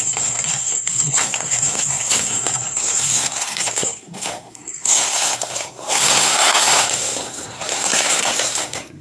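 Paper banknotes rustling and crinkling in irregular surges as a hand stirs through a loose heap of them.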